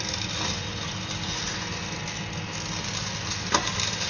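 Gene Cafe drum coffee roaster running near the end of its cycle: a steady motor and fan hum with roasted robusta beans rattling in the rotating glass drum, and a sharp click about three-quarters of the way through.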